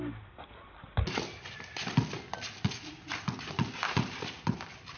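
Basketball being dribbled on a concrete court: a regular run of bounces, about two to three a second, starting about a second in.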